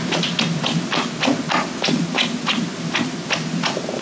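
A cat playing with a fabric toy on a hardwood floor: quick, faint clicks, about three or four a second.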